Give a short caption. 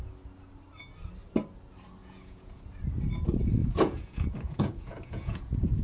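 Clunks and metallic rattling of a front strut assembly, new shock absorber with its coil spring, being worked up into the wheel arch and knocked into the hub carrier.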